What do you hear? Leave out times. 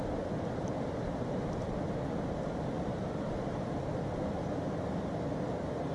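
Steady low rushing of a mountain river running over rocks.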